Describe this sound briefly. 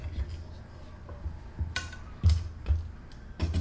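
Metal kitchen tongs clicking and clacking at irregular intervals, with dull thumps, as pork spare ribs are turned over in a glass baking dish.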